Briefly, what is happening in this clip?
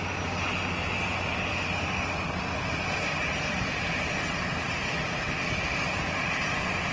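Jet engines of an Airbus A320-family airliner taxiing at low thrust: a steady whine over a low rumble.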